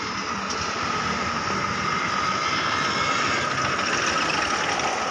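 Single-cylinder diesel engine of a homemade serkel (mobile circular-saw) vehicle running as the vehicle drives past, growing louder as it comes close about four seconds in.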